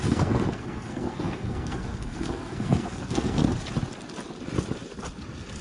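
Dirt bike running as it descends a steep, rough trail, with wind rumbling on the microphone and a few knocks as the bike goes over the ground.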